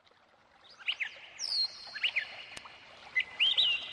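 Birds chirping: short sweeping calls that begin about a second in and come every half second or so, some drawn out into held high notes, over a faint hiss.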